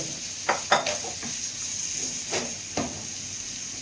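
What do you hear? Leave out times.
A fork clinking and scraping against a steel pan while packing rice stuffing into a hollowed zucchini.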